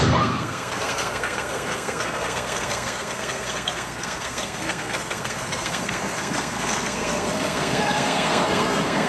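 Wooden roller coaster train running along its track, a steady rumble and clatter that slowly grows louder toward the end.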